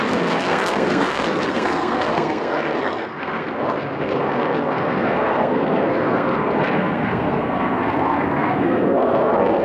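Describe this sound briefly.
Jet noise from F-15J Eagle fighters, twin turbofan engines running loud and steady as the jets climb out after takeoff and bank overhead. The tone shifts abruptly a few times.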